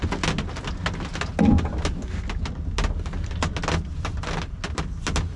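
Camp coffee gear being handled on a cooler lid: a run of small clicks and knocks, with one louder knock a little under one and a half seconds in.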